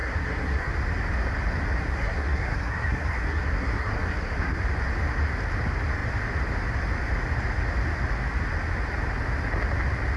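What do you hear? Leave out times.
Steady wind noise on an outdoor camera microphone during a snowstorm: an unbroken low rumble under a rushing hiss, with no bird calls standing out.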